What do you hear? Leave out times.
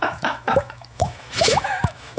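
Mouth-made water-drop sounds.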